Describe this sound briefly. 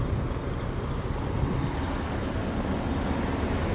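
Diesel railcar standing at a station platform with its engine running: a loud, steady rumble and hiss.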